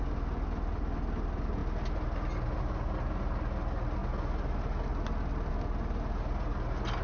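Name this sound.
tractor engine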